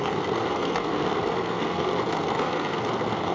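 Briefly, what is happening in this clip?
Two junior dragsters' small single-cylinder engines running steadily at the starting line.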